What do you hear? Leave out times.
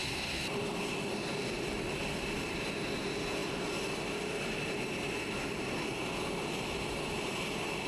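F-22A Raptor jet engines idling on the ramp: a steady high whine over a lower hum.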